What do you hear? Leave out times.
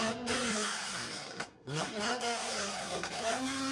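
Dodge Charger's Hemi V8 idling loudly through its exhaust.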